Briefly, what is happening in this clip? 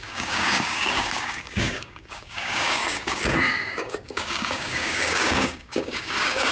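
Pellet-filled nylon shooting weight bags being handled and shifted on a steel rifle rest: rustling fabric and crunching shot, with several knocks as the bags are set down.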